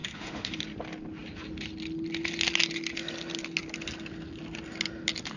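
Small metallic clicks and rattles as a crankbait and its treble hooks are handled and worked free of a caught bass, over a steady low hum.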